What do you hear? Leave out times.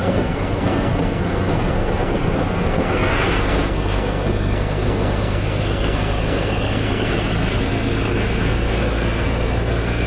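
A heavy truck's diesel engine running with road noise, heard from inside the cab.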